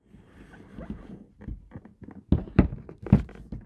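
Rustling of wrapping being pulled off a box by hand, then a few sharp knocks of handling in the second half.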